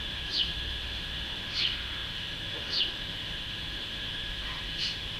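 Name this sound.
songbird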